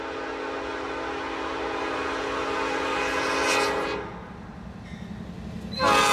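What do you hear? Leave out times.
Nathan P5 five-chime locomotive air horn sounding the grade-crossing signal.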